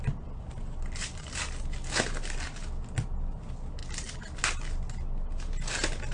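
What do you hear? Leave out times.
Trading card pack wrappers crinkling and tearing as packs are handled and opened.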